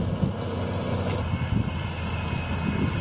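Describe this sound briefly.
Large John Deere tracked tractor's diesel engine running with a steady low drone under heavy load as it pulls an 8-metre HORSCH Tiger deep cultivator working the soil down to about 35 cm.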